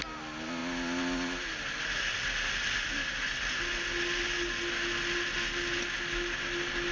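Dirt bike engine running under way, heard from a helmet camera with wind rush over it.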